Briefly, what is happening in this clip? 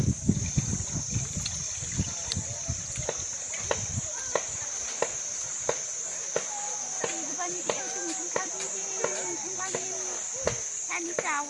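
Steady high-pitched droning of insects, with scattered sharp clicks.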